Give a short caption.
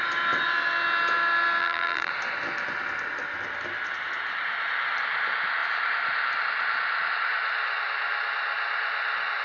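HO-scale model train running on the layout track.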